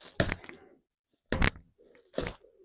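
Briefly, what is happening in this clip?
Bubble wrap crackling and rustling in a few short bursts as it is pulled open by hand.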